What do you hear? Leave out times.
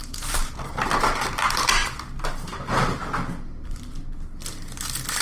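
A cardboard hockey trading-card box being opened and its card packs torn open: irregular crinkling and tearing of wrappers and cardboard.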